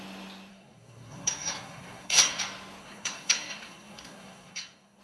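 Irregular light metallic clinks and knocks, about half a dozen, as steel parts are handled at a large two-stroke engine's piston rod foot and stuffing box flange, over a steady low hum.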